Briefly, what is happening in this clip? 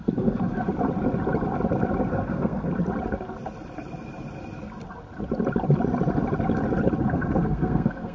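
Scuba diver breathing through a regulator.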